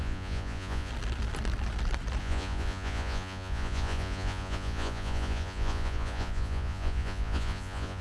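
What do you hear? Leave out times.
Heavy rain falling on an umbrella held overhead: a dense, steady patter of drops over a steady low rumble.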